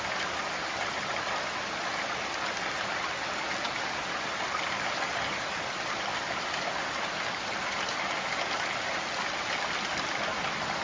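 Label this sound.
rain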